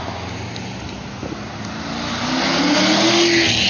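A car driving past and accelerating, its engine note rising in pitch and getting louder over the second half.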